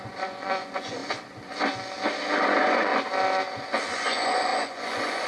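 AM radio static hissing from the Goodmans Quadro 900's small built-in speakers as the tuning dial is swept across the AM band, with faint steady whistles through the noise and a louder swell about two and a half seconds in: weak AM reception with no station coming in clearly.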